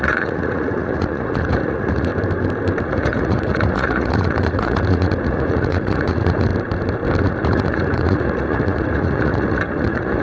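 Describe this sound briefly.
Steady wind and road noise picked up by a bicycle's handlebar-mounted camera while riding, with frequent small knocks and rattles from the bars over the road surface.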